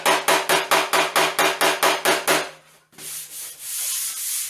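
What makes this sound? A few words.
hammer, sanding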